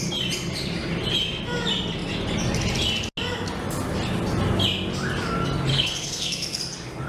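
Chatter of many caged birds: repeated short, high chirps and squawks overlapping throughout, over a low steady hum. The sound breaks off for an instant about three seconds in.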